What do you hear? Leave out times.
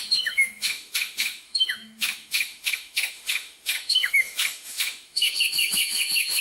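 Ashy drongo singing.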